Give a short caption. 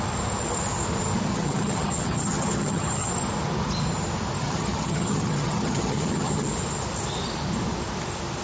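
Woodland ambience: a thin, very high-pitched trilling that wavers almost without a break, over a low outdoor rumble.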